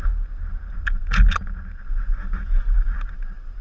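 Downhill mountain bike rolling fast over a rocky dirt trail: tyres rumbling over dirt and stones with wind buffeting the microphone, and a quick cluster of sharp knocks and rattles about one and a half seconds in as the bike hits rough ground.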